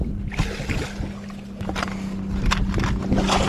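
Hooked striped bass splashing at the surface beside a bass boat as it is reeled in, with scattered clicks, over a steady low hum.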